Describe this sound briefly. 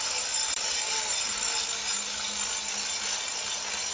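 Angle grinder cutting into a pale stone block: a steady, high-pitched grinding noise without break.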